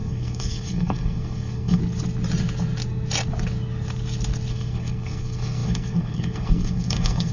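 A trading card pack's wrapper being torn open and crinkled near the end, loud against a steady low hum with faint soft handling ticks before it.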